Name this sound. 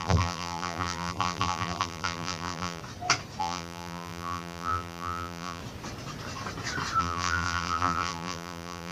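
paintbrush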